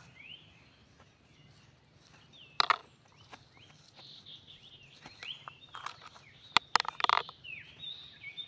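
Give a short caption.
Birds chirping in many short, falling calls. A few sharp rustling knocks.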